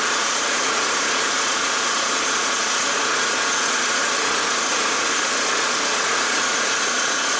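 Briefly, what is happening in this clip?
A 2021 Iseki five-row riding rice transplanter running at work, its engine and planting mechanism heard close up, loud and steady throughout.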